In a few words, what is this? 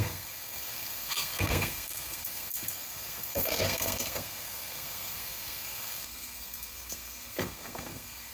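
kitchen utensils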